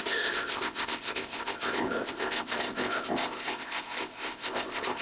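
Toothbrush scrubbing a clear Lexan RC car body wet with nitro fuel, a steady run of quick brushing strokes as the paint is stripped off.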